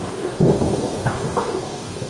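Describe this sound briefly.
Distant fireworks and gunshots.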